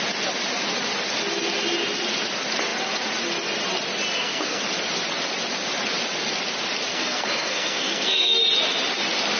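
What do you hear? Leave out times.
Steady rain hiss over a city street.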